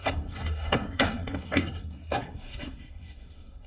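Toyota FJ40 Land Cruiser drum brake shoes and their springs and hardware being worked off the backing plate by hand: an irregular run of metal clicks and scrapes that thins out after about two and a half seconds.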